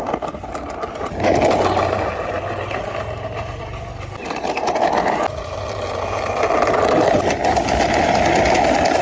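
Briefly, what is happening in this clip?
Cheap plastic toy school bus pushed by hand along a rough concrete wall top, its wheels rolling with a steady grinding rattle. It comes in a few short runs.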